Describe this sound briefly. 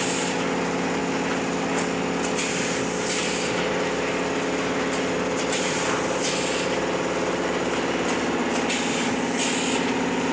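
A vertical form-fill-seal pouch packing machine with a servo auger filler and pneumatic cylinders running.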